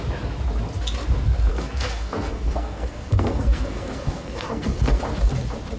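Low rumble of a handheld camera being moved, with scattered light knocks and shuffling as a small group walks through a room, and faint murmured voices.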